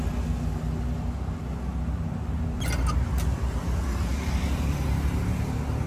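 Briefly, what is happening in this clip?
Steady low rumble of road traffic, with a few light clinks and taps of glassware and metal at the espresso bar scattered through it.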